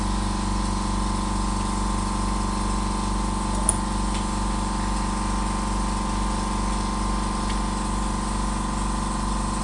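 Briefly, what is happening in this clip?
Workshop air compressor motor running with a steady hum.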